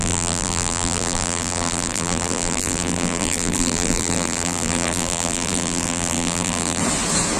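Steady street noise of traffic on a wet road, a continuous hiss with no clear engine tone, with two brief light clicks about three seconds in.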